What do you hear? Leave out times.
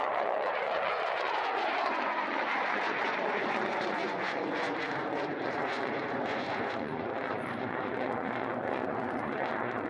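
SAAB JAS 39C Gripen fighter's single Volvo RM12 turbofan running at high power through display manoeuvres: a loud, continuous jet roar whose tone sweeps slowly down and back up as the jet moves across the sky.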